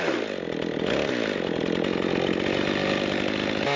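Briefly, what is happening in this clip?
Gas chainsaw cutting lengthwise into an elm log: the engine runs at high revs, its pitch dipping and recovering as the chain bites.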